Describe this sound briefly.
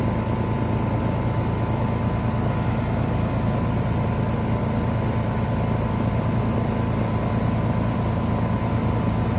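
Trane XR14 3-ton heat pump outdoor unit running in cooling mode: the Alliance scroll compressor and condenser fan hum steadily with a faint whine.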